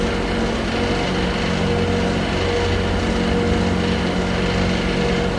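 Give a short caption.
Steady drone of factory machinery.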